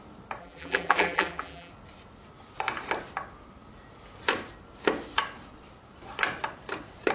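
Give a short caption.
Metal clinking and clattering of pliers handling the oily roller chain and sprockets in a wing harrow's chain case, in irregular clusters of sharp taps and rattles.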